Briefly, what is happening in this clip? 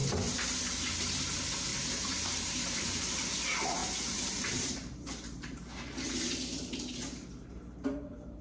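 Kitchen faucet running into a stainless-steel sink.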